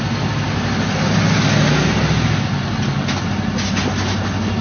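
School bus engine running with a steady low hum, heard from inside the bus. There is a brief swell of noise around two seconds in and a couple of faint clicks a little after three seconds.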